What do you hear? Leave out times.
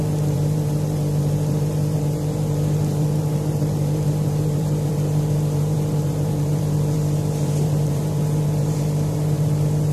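A steady low hum with several overtones above it, holding one unchanging pitch, over a faint hiss.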